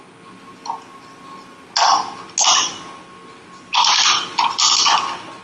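Typing on a computer keyboard: a couple of single keystrokes, then a quick run of several, then one more.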